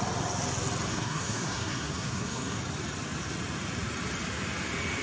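Steady outdoor background noise: a low, even rumble with hiss over it, like distant traffic, with no distinct events.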